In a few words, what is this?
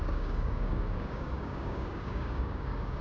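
road traffic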